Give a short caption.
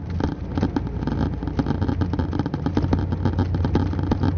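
Detroit Diesel Series 60 diesel engine of an MCI D4000 coach, heard from on board, running steadily under a constant clatter of interior rattles.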